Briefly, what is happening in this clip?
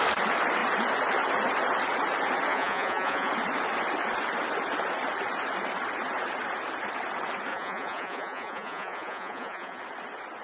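Shallow stream running over stones, a steady watery rush.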